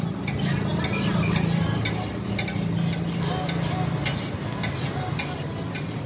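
Metal spatula scraping and tapping on a steel flat-top griddle, with many short irregular clicks, while a burger patty fries in oil, over a low steady hum.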